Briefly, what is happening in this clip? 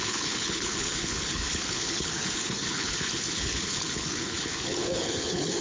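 Marinated beef steaks sizzling steadily in a hot cast-iron skillet as they are pan-seared.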